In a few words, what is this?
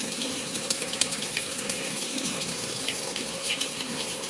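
washing machine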